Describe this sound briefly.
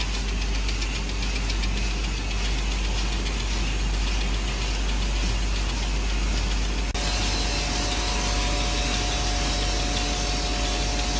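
Automatic gem shaping machine running steadily, its motor and grinding head shaping crystal points into hexagonal prisms, with rapid fine ticking through the first part.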